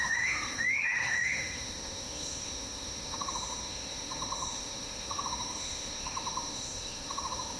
Zhonggua Rd., Puli Township - Bird calls
Bird calls, Early morning
Zoom H2n MS+XY
Puli Township, Nantou County, Taiwan, June 2015